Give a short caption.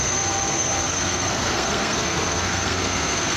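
Ship engine-room machinery running: a loud, steady din of diesel engines and auxiliary machinery, with a constant high whine over it.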